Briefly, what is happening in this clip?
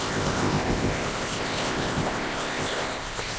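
Ocean surf washing onto a beach.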